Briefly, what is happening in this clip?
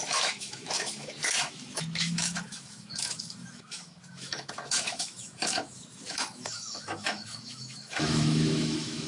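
Steel bolts, nuts, washers and hand tools clinking and knocking as a buggy's rear swing arm and shock absorber are bolted together by hand: a string of sharp metallic clicks, a few louder knocks among them.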